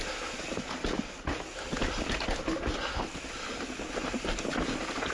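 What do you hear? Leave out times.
Mountain e-bike riding over rough trail: tyre noise with the bike rattling and knocking over bumps, and wind on the microphone.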